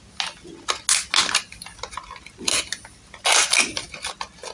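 A small cardboard box being handled and its end flap opened: scattered short scrapes and taps of card, the loudest about three and a half seconds in.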